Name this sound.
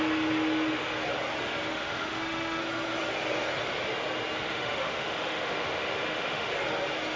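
hair dryer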